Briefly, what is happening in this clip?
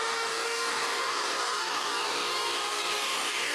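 Turbocharged diesel pickup truck pulling a sled under full load.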